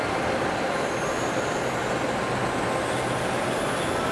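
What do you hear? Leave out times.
Large diesel truck engine idling steadily, a constant low rumble.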